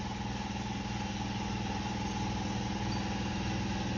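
A machine running with a steady, unchanging drone.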